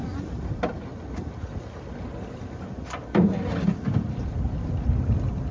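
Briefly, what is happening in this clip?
Low steady rumble of a work boat's engine with wind on the microphone, and a few sharp knocks and clunks as a gill net is hauled aboard.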